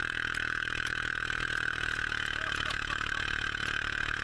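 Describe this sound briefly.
Engine of a vehicle towing a man through deep snow, running steadily under a constant hiss of churned snow.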